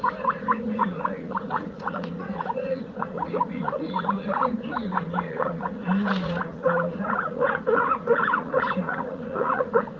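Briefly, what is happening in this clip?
Guinea pigs chewing hay: a rapid, steady run of small crisp crunching bites.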